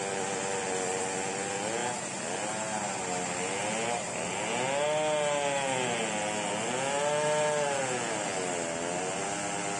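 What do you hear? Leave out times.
Chainsaw cutting lengthwise into a very large merbau log. The engine runs steadily.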